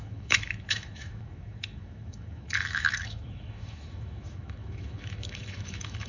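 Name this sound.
chopsticks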